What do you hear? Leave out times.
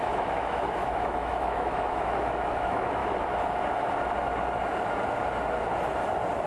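Tokyo Metro 10000 series electric train running on the line, heard from inside the car.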